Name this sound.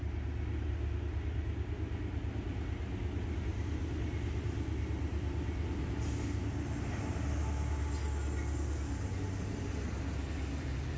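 freight train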